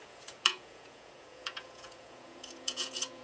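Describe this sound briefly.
Rim brake caliper being handled and fitted at the rear brake bridge of a carbon road bike frame.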